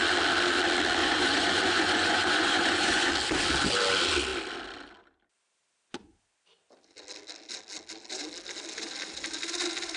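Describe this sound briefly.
A Lego Technic V8 engine model running.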